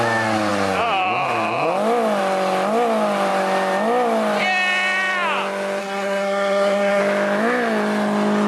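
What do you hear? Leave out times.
First-generation Mazda Miata's four-cylinder engine revving up and down with its rear tyres spinning and squealing in a smoky burnout.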